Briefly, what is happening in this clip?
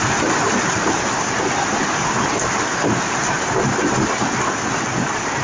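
Steady rain falling on a patio, a constant hiss with scattered drops and drips ticking sharply on nearby surfaces.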